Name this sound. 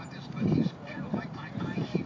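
voices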